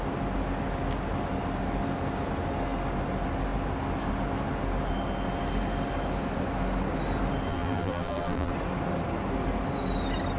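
High Speed Train (InterCity 125) approaching slowly over curved pointwork, its class 43 diesel power car giving a steady low rumble and hum. Short high-pitched squeals come in the second half, typical of wheel flanges on the tight curves of the points.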